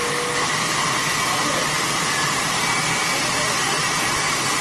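Steady noise of running machinery: an even, loud hiss with a few faint steady whines over it.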